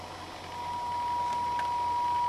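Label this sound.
function generator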